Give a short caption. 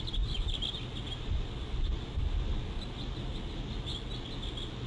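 Wind gusting on an outdoor nest-cam microphone, a low rumble that swells a few times. Faint brief high-pitched chirps come and go over a thin steady high hiss.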